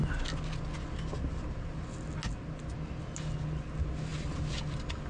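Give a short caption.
Light-kit mounting clips and spacer strips being handled, making about six scattered sharp clicks and taps over a steady low hum.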